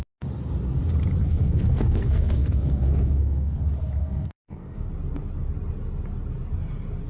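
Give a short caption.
Low, steady rumble of a moving car heard from inside its cabin, loud and broken by a few sudden brief dropouts.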